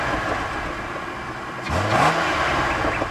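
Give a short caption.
Ford Taurus exhaust note through a 3-inch tailpipe tip, heard at the tip.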